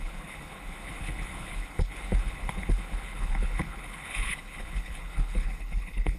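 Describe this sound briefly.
Wind rushing over the microphone of a camera on a downhill mountain bike riding fast down a dirt trail, a steady low rumble.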